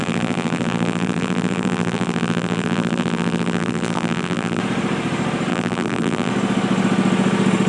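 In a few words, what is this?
lawn tractor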